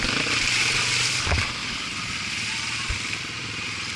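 Dirt bike engine running, heard close up from the bike with a steady rushing noise over it. A single knock comes about one and a half seconds in.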